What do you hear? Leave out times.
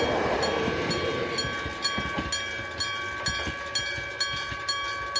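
Electric-bell (denshō-type) railway crossing warning bell.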